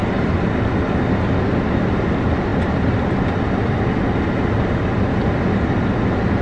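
Steady low rumble and hiss of a running car, heard inside its cabin.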